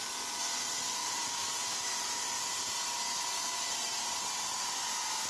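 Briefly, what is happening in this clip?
Motorized circular stone-cutting saw slicing through a tile strip: a steady, unbroken high whine of the blade in the stone.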